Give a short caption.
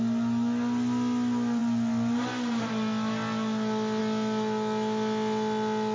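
Big-bore Polaris Pro R four-cylinder engine making a full-throttle dyno pull.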